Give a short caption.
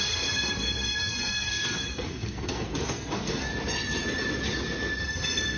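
Freight cars of a mixed manifest train rolling past close by, the wheel flanges squealing against the rails in high, steady tones that come and go in several long stretches, over the low rumble of the wheels.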